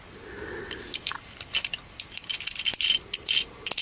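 A small diecast toy tractor turned over in the fingers, its metal body and plastic wheels and parts giving quick, irregular clicks and rattles that come thicker after about two seconds.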